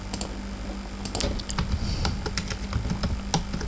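Computer keyboard typing: irregular separate keystrokes over a steady low hum.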